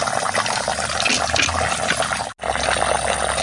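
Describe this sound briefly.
Hollow green bamboo poles knocking against each other a few times as they are shifted into place side by side, over a faint steady hiss.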